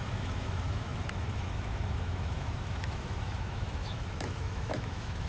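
A 2010 Lexus RX350's 3.5-litre V6 idling with a steady low rumble, heard beside the car with the door open. Two sharp clicks come about four and a half seconds in.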